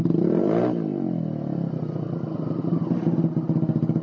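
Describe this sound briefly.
Kawasaki Z800 inline-four through a Lextek CP8C carbon slip-on exhaust, revved on a stationary bike: two quick blips.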